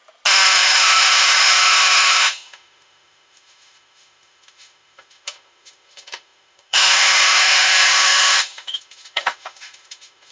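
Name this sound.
impact tool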